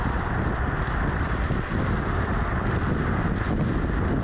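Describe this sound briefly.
Steady wind rushing over a camera microphone mounted next to the wheel of a moving Kugoo G-Booster electric scooter, mixed with its knobby tyre rumbling on the road.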